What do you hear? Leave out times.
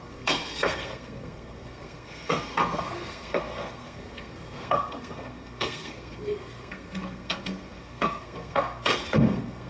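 Wooden spoon stirring food in a stainless steel pot, knocking and scraping against the pot's sides and rim in irregular taps, some in quick runs.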